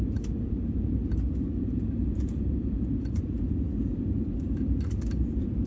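Steady low rumble of jet engines and rushing air heard inside an airliner's cabin on final approach, with a few faint scattered clicks.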